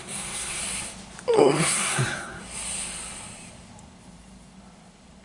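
A person's short, falling groan with a snort of breath about one and a half seconds in, followed by a fainter breath that fades away.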